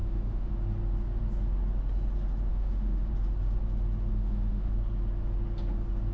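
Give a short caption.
A route bus's engine and drivetrain running steadily while the bus drives along, heard from inside the passenger cabin near the front, with a few faint clicks and rattles.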